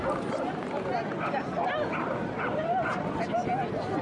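A dog yipping and whining in short high, bending cries over the chatter of voices around it.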